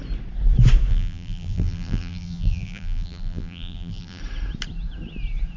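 Birds singing: short downward-sliding chirps repeating again and again, with a buzzy trill about three and a half seconds in. A few sharp clicks cut in, the loudest about half a second in.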